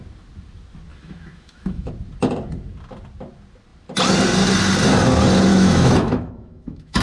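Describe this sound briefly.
Cordless drill with a hole saw cutting through corrugated metal wall siding.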